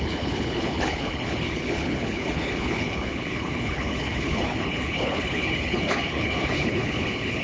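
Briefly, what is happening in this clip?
LIRR M9 electric multiple-unit train pulling out of the station past the platform.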